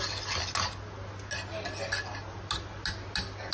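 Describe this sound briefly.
Wire whisk beating thick, chilled homemade chamois cream in a stainless steel pan.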